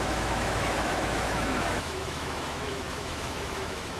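Boat engine running with a steady low drone over water wash and wind. About two seconds in the drone drops away suddenly, leaving quieter water and wind noise with faint distant voices.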